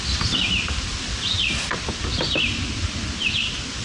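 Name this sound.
songbird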